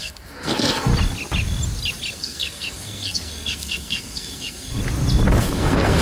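Small birds chirping in a quick series of short, high calls over a quiet background, with a few low thuds about half a second in. From about four and a half seconds in, a loud low rumble rises and drowns them out.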